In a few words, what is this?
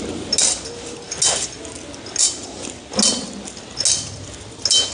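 thurible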